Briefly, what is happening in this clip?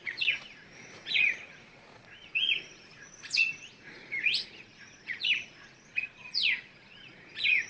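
Night chorus of animal calls.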